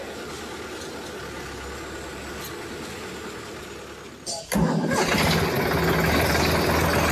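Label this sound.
truck engine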